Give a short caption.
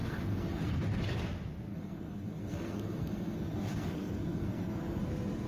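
Athens metro train at the platform.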